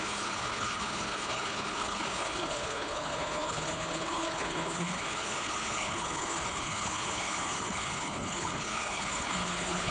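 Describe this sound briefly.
Flatbed tow truck's engine running steadily with its hydraulics engaged while the operator works the bed controls.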